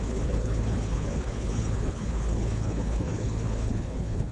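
Motor yacht's engines running steadily under way, a low hum under a constant rush of wind and water along the hull.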